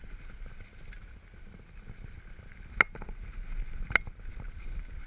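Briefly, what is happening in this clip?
Mountain bike riding down a rough dirt trail: a steady low rumble of tyres and wind.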